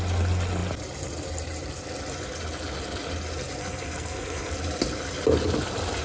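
Kitchen sounds of chicken being cooked: a steady watery hiss over a low hum, with a sharp knock about five and a half seconds in.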